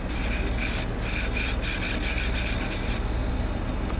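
Short scratchy rubbing strokes in quick, irregular succession, about three a second, stopping about three seconds in.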